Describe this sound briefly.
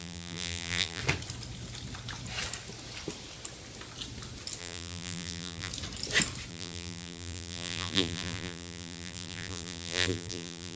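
A Bichon dog chewing and tearing at a raw pork roast: irregular soft wet clicks and snaps of teeth working meat, skin and sinew.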